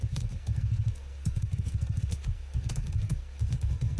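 Typing on a computer keyboard: rapid keystrokes in several quick bursts over a steady low hum.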